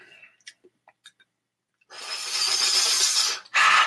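A man breathing out hard through his open mouth against the burn of a very hot sauce: a long hissing breath after a near-silent start, then two sharp huffs near the end.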